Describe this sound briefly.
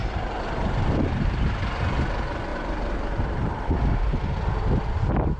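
Car driving slowly along a soft sand track, engine running under a heavy low rumble with repeated knocks and thuds as it bumps over the uneven ground.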